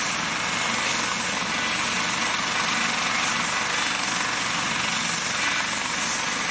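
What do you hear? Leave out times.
Twin-turbine Eurocopter AS365 Dauphin air ambulance helicopter running on the ground with its main rotor turning: a steady rotor and engine noise with a constant high-pitched turbine whine over it.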